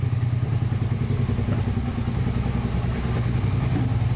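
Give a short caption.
Suzuki SV650S's 645 cc V-twin engine idling steadily.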